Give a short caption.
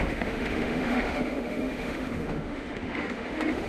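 Mountain bike rolling over a dirt singletrack.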